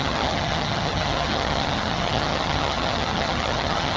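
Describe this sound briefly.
Heavy downpour with strong wind: a dense, steady hiss of rain and wind-tossed trees.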